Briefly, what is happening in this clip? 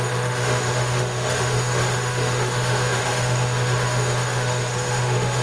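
Stripe Hog stripe-removal truck running steadily: a loud, even engine drone with a strong deep hum.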